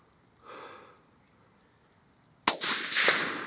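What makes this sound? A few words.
rifle shot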